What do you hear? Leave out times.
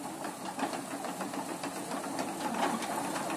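Komatsu PC78 hydraulic excavator's diesel engine running under load while the boom, arm and bucket are worked.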